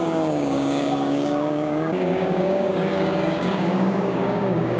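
FJ1600 single-seater race car engines running hard, several engine notes at once. One note drops in pitch over the first second, and the notes shift about two seconds in.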